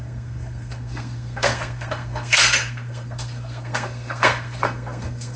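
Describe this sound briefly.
Hard plastic clicks and knocks of a Johnny Seven toy gun and its parts being handled and fitted together, about five separate sharp clicks.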